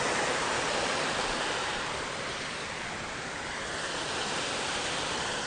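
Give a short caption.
Creek water pouring over rocks and concrete blocks at a small waterfall.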